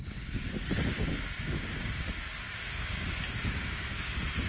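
DEWALT cordless drill drilling a rivet hole through steel building trim. The motor's whine climbs during the first second as it spins up, then holds steady while the bit cuts the sheet steel.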